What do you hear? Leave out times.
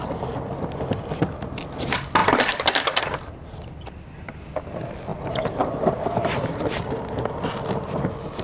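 Skateboard wheels rolling on concrete.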